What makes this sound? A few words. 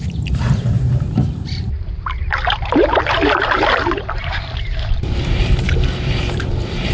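water splash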